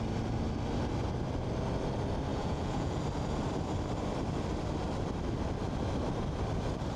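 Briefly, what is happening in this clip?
Sport motorcycle under way: strong wind rush on the camera microphone over the engine, whose note rises in pitch several times as the bike accelerates.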